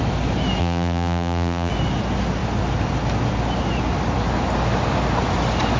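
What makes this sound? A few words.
ambience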